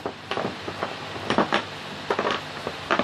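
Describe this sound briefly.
Thick round discs being picked up and set down one by one on a wooden workbench: a scattered series of short knocks and clacks as they meet the wood and each other.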